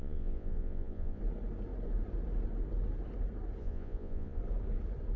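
Steady low rumble of outdoor city background noise, with no distinct events standing out.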